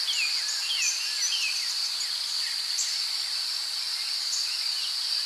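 Dawn nature ambience: a steady high drone of crickets, with birds chirping in short falling notes, mostly in the first couple of seconds and only now and then after that.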